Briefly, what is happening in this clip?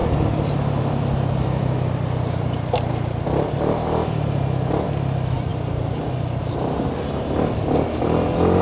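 Yamaha motor scooter's engine running at low speed under the rider, rising and easing with the throttle.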